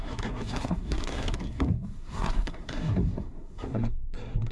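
Canvas of a kei camper's pop-up roof rustling and crumpling as the roof is pushed down and folded shut by hand, with repeated knocks and bumps from the roof panel and frame.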